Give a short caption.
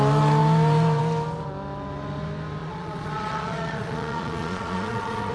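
Off-road 4x4 race vehicle's engine running hard.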